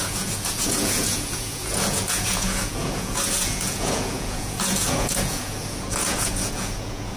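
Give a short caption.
Kitchen knife chopping fresh cluster bean pods on a wooden cutting board: crisp snaps of the blade cutting through the pods and tapping the board, in short irregular runs.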